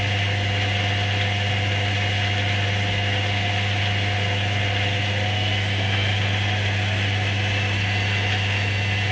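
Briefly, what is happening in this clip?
Hoover DynamicNext washing machine on a spin cycle: a steady motor hum with a thin, even whine.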